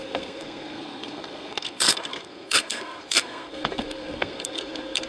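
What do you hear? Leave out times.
MIG welder laying short tack welds on a steel square-tube frame.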